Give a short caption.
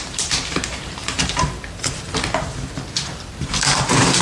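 Blue painter's tape being peeled off a cardboard book mailer and crumpled, with the cardboard flaps rustling.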